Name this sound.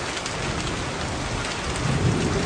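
thunderstorm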